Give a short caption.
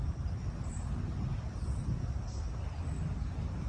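Outdoor ambience: a steady low rumble.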